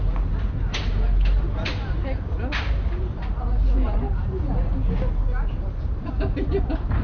refrath, siebenmorgen, marktplatz, biomarkt
früher morgen, betrieb auf dem wöchentlichen biomarkt, stimmen, fahrradständer, tütenknistern aus- und einladen von waren
soundmap nrw - social ambiences - sound in public spaces - in & outdoor nearfield recordings